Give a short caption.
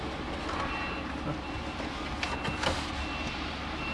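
Clicks and rustling of plastic trim and wiring being handled under a car dashboard.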